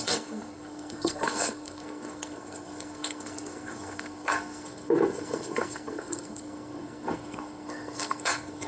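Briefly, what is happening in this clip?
Close-miked eating: chewing and crunching of crispy fried chicken neck and rice.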